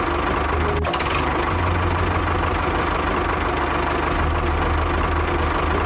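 Tractor engine running steadily with a knocking chug, with a brief break about a second in.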